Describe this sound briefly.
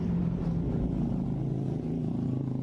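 Honda Supra's single-cylinder four-stroke engine running steadily at idle.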